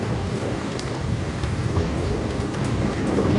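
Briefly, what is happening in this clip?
Steady rain falling.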